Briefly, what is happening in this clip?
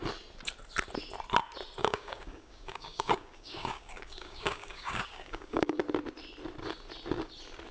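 Close-miked crunching and chewing of frozen coloured ice cubes.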